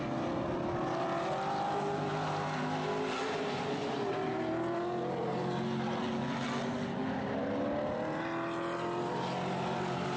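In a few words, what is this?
race car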